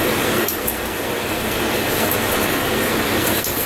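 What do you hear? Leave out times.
Cabin running noise of a 1998 Mitsubishi Fuso Aero Midi MK (KC-MK219JVF) one-step city bus under way: a steady engine drone and road noise, with small clinks and rattles from the interior. The level dips briefly a couple of times.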